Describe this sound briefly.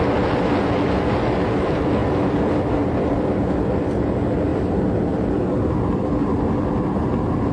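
Steady deep roar of a massive fireworks-factory explosion and its fireball, heard from a distance.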